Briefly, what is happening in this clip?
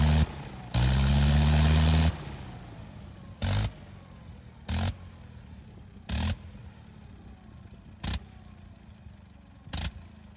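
Gnome Monosoupape nine-cylinder rotary engine running on the ground.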